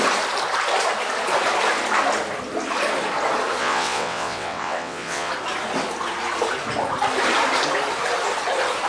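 Seawater washing and surging among the boulders of a sea grotto: a steady rushing wash.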